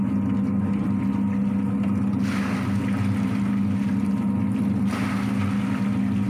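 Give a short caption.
Drum-type chicken plucking machine running steadily, its motor humming as the rubber-fingered drum spins the chickens.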